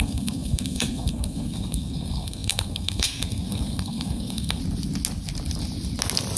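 Wood campfire crackling, with scattered sharp pops over a steady low rumble; the loudest pop comes about three seconds in.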